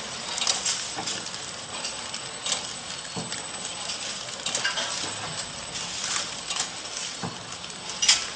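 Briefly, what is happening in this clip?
Scattered clicks and knocks as the flow wrap machine is adjusted by hand.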